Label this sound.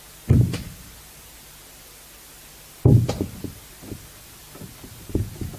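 darts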